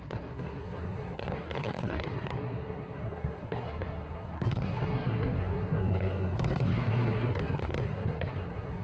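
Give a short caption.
Fireworks display: aerial shells bursting in quick succession, dozens of sharp bangs over a continuous crackle.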